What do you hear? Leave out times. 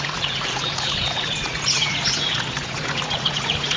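Birds calling and singing all through, with repeated short chirps and swooping calls, over water trickling along a small stone-lined channel. A steady low hum runs underneath.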